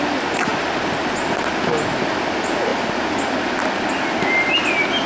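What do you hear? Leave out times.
Steady rush of falling water from a waterfall.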